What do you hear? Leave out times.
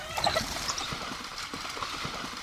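Water splashing and churning as a hippo moves through a river: a loud, steady rush of disturbed water.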